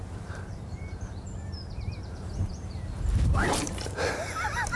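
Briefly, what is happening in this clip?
Wind rumbling on the microphone.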